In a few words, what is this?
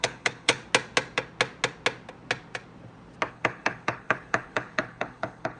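fork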